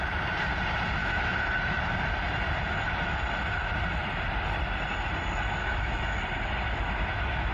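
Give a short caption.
ChS7 electric passenger locomotive and its train pulling away: a steady whine of several tones and the low rumble of wheels on rail slowly fade as it recedes.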